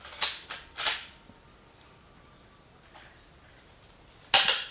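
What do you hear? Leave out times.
Sharp metallic clicks and clacks of an INSAS rifle and its cleaning plug being worked by hand.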